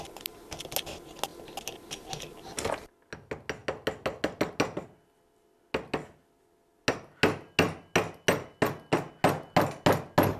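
Small hammer tapping on steel. It starts with a few center-punch strikes peening an undersized shaft to take up its play, then a quick run of taps. After a short pause comes a long, even run of taps, about three or four a second, as the bearing plate is tapped onto the shaft.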